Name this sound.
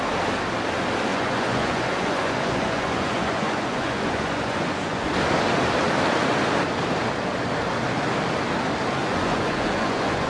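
stream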